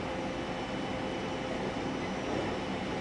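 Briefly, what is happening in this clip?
JR Central 313 series electric train running at speed.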